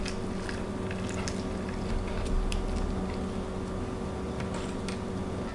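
Soft squishing and light, scattered clicks of hands rolling a raw chicken breast around ham and Swiss cheese on a wooden cutting board, over a steady low hum.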